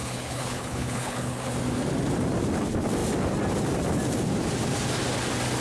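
Motorboat engine running at speed, a steady low hum under the rush of water against the hull and wind on the microphone. The water noise swells about one and a half seconds in, and a brief low thump comes near the end.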